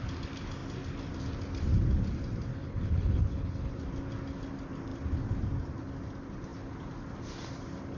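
Distant thunder rumbling in low, uneven rolls, swelling about two seconds in, loudest a little after three seconds, with a last swell past the five-second mark before fading to a low background rumble.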